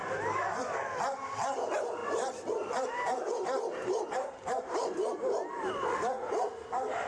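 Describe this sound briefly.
Many kennelled dogs barking and yipping together without a break, mixed with high whines and howls that rise and fall.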